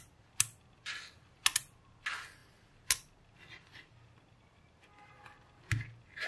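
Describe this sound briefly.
Small magnetic balls clicking and snapping together one after another, at an irregular pace, with a few longer rattles as strings of balls slide and clatter into place.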